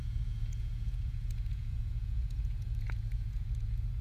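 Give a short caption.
A steady low rumble of wind on the microphone throughout. Above it is a faint, thin, steady whine from a small electric RC helicopter flying at a distance.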